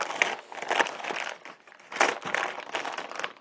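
Metallic anti-static bag crinkling as a graphics card is lifted out of its box in the bag and handled. It comes as an irregular string of crackles, with louder crinkles about two-thirds of half a second in, around half a second in, and again about halfway through.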